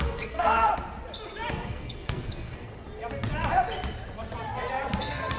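Basketball dribbled on a hardwood gym floor, with short high sneaker squeaks and shouts from players and spectators.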